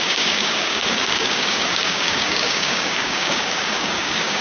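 Steady hiss of rushing and falling water in a rock gorge, with a faint patter of drops through it.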